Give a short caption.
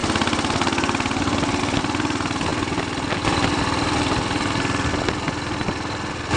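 Royal Enfield Bullet 500 single-cylinder four-stroke engine thumping steadily as the motorcycle is ridden along, with a hiss of wind over it. The engine note dips briefly a few times.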